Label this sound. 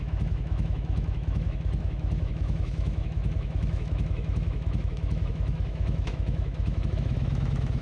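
motorcycle engine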